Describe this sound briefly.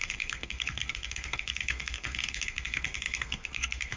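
Steady, fast typing on a 65% mechanical keyboard with BBN Tactile switches and PBT keycaps.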